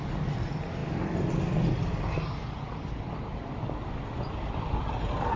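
Street traffic: motorcycles and cars running by with a steady low rumble, and an SUV passing close, louder near the end.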